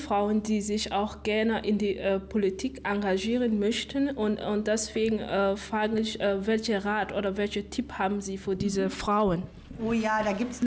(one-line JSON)
{"title": "Wahlkreisbüro Anja Butschkau, Dortmund - Dortmund ist bunt und...", "date": "2018-02-23 12:15:00", "description": "we are joining the last minutes of an interview conversation which Andrea and Fatomata conducted for MyTide on a visit to the politician Anja Butschkau. Here Frau Butschkau, a member of the regional parliament of NRW, responds to Fatomata’s question about the participation of the Diaspora community, women in particular, in local politics...\nthe recording was produced during a three weeks media training for women in a series of events at African Tide during the annual celebration of International Women’s Day.", "latitude": "51.52", "longitude": "7.47", "altitude": "86", "timezone": "Europe/Berlin"}